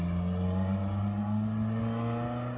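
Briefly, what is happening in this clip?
Subaru WRX's turbocharged 2.0-litre boxer four, running an open downpipe with no exhaust behind it, accelerating hard in rising sweeps broken by drops in pitch at the upshifts.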